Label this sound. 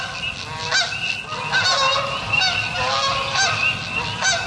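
geese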